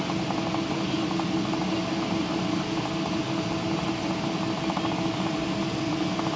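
Boeing 777-200's Pratt & Whitney PW4000 turbofans at low thrust, heard inside the cabin as a steady hum with a droning tone, as the jet rolls onto the runway before the takeoff run.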